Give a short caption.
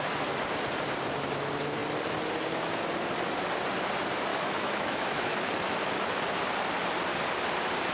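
Motorcycle riding along a road: a loud, steady rush of wind noise on the microphone, with the engine's note climbing in pitch several times as the bike accelerates.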